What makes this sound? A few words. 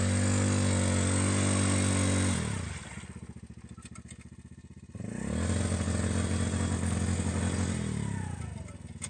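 ATV engine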